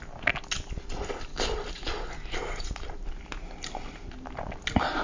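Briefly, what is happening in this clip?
A person chewing mouthfuls of food close to a clip-on microphone: irregular wet crunches and small clicks that go on throughout.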